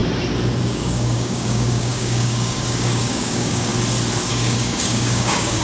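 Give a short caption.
Steady low hum of refrigerated display cases under the general background noise of a busy grocery store.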